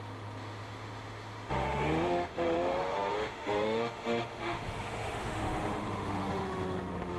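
A Honda car engine idling steadily, then a small dirt bike's engine revving hard from about one and a half seconds in: the pitch climbs and drops several times as it accelerates and shifts, with one longer climb near the end.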